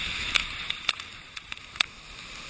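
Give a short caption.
Hurricane storm surf crashing and churning against a rocky sea wall, heard muffled through a GoPro's waterproof housing and swelling louder several times as waves break. Many sharp, irregular ticks of spray and rain drops hit the camera housing.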